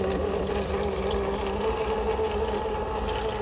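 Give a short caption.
Electric motor and gearbox of a radio-controlled scale crawler truck whining steadily, the pitch drifting slowly up and down with throttle, with a few scattered clicks.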